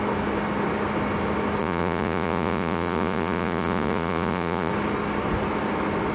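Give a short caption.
Lane No. 1 circular sawmill and its power unit running steadily: a constant mechanical hum with a few fixed tones that holds level throughout.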